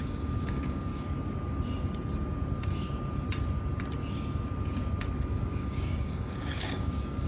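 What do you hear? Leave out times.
Small metallic clicks and clinks as the parts of a stainless-steel stand are handled and bolted together at its joint.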